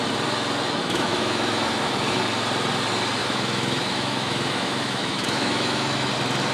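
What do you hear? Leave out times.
John Deere JX75 walk-behind mower engine running steadily at a constant speed, still cold after a choked pull-start.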